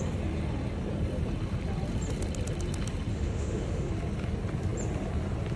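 Steady traffic rumble from motorbikes and cars on a busy street. A few sharp clicks come about two seconds in.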